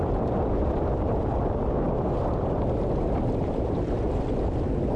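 Steady wind noise buffeting the camera microphone, with water rushing along the hull of a small sailboat under sail.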